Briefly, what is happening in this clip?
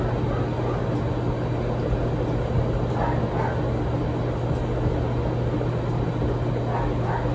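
Hunter 2nd Century ceiling fan running with a steady low motor hum.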